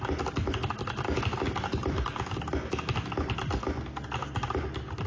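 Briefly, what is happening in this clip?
Fast, continuous typing on an Ajazz K620T 60% mechanical keyboard with pre-lubed Ajazz pink linear switches, a plastic case and double-shot PBT keycaps.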